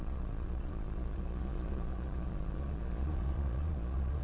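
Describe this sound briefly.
Four-wheel drive's engine running at low speed, a steady low drone as it crawls over a rough grassy dirt track.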